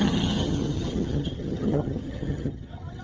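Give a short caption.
Outdoor sound in several cut-together pieces.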